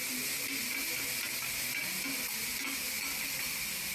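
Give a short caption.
Chopped cabbage, pork and tofu sizzling on a hot table-top griddle, with metal spatulas scraping, tapping and chopping against the griddle plate in frequent short clicks.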